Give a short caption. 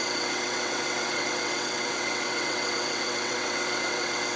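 Taig benchtop metal lathe running steadily, a whine of several fixed tones.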